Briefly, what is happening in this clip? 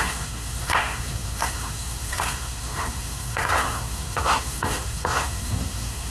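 Chef's knife chopping bell pepper on a wooden cutting board.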